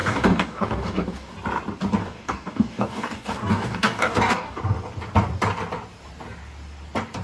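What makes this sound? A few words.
plastic bucket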